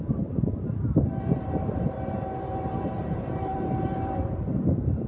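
Air horn of an approaching freight locomotive, the leading CSX ES44AC 3071, sounding one long steady blast of about three seconds that starts about a second in, over a low rumbling noise.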